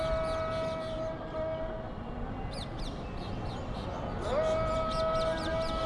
Jhokan Bagh, Jhansi, Uttar Pradesh, Inde - Atmosphere of Jhansi after the sunset